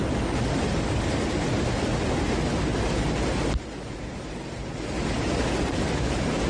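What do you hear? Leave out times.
Steady, dense rushing noise of a rainstorm over a flooded road.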